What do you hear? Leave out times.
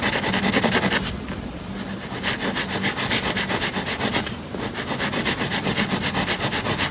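Carbon pencil shading on grainy Canson Mi-Teintes paper.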